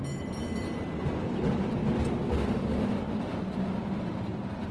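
Gondola cabin's carriage rumbling and clattering along the haul rope as it nears and runs past a support tower's sheaves, swelling to its loudest in the middle. A short high whine sounds about half a second in.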